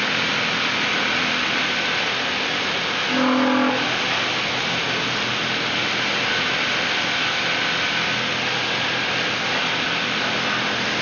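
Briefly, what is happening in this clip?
Richpeace automatic pattern sewing machine running steadily, stitching quilting lines through a down jacket panel held in a template as its sewing head travels on the X-Y drive.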